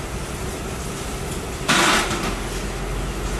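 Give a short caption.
Metal pots, lids and steel bowls clattering as a cook works at the stockpots.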